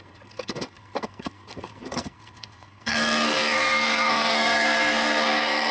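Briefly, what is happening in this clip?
Steel bar clamps handled and tightened on glued oak parts: scattered clicks and knocks.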